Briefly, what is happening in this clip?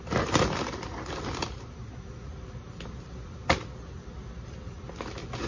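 Plastic snack bag crinkling as a hand reaches in for Funyuns onion-flavored rings, with crunching as the crisp rings are chewed.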